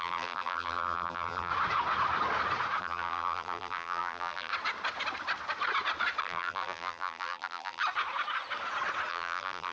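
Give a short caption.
A flock of chickens squawking and clucking without a break, many sharp calls overlapping as the birds scatter in alarm.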